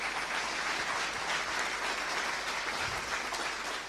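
Audience applauding at the end of a talk: steady, dense clapping that eases off slightly toward the end.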